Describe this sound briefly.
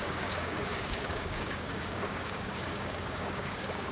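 Steady outdoor hiss of the wetland.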